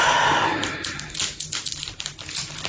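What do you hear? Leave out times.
Plastic packaging being handled and pulled at while someone tries to open it: scattered small clicks and crinkles.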